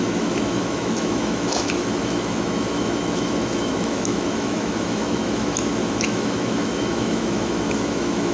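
A few soft clicks and scrapes of a fork in a plastic cup of chocolate waffle pieces, with quiet eating sounds, over a steady background hum and hiss.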